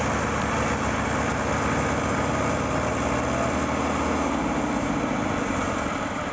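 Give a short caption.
Tractor diesel engine running hard with a steady firing beat, its pitch rising and falling as the revs change.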